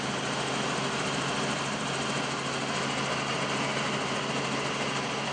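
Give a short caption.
Robinson R44 Raven I helicopter in flight, heard from inside the cabin: the steady drone of its six-cylinder piston engine and rotors, a constant low hum under an even rushing noise.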